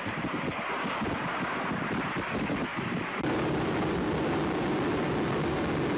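Loud, steady rushing of a waterfall pouring into a pool. About three and a half seconds in it cuts to a steadier low rumble from inside a car.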